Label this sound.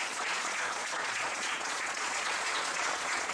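applause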